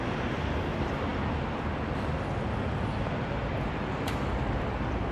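Outdoor city ambience: a steady wash of traffic and crowd hubbub. It dips out briefly about a third of half a second in and again near the end.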